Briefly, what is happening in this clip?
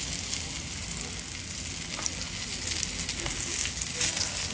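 Kingfish fillets frying skin-side down in hot olive oil in a stainless steel pan.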